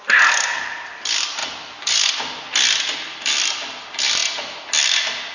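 A ratchet wrench clicking in rapid bursts as it is swung back and forth, about eight strokes at a steady pace, undoing a 17 mm front brake caliper bracket bolt.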